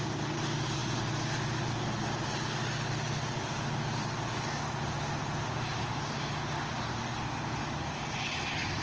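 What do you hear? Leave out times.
Diesel locomotive of a Metra commuter train pushing its bilevel coaches away under power.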